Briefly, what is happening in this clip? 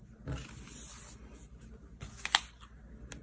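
Sticker sheets and planner paper being handled: a few scattered light clicks and a short paper rustle.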